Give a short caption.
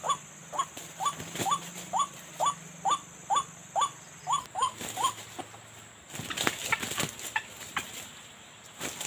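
White-breasted waterhen call.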